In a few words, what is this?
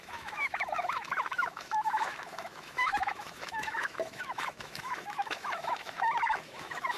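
fowl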